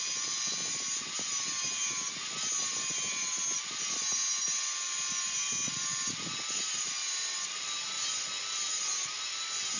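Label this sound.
angle grinder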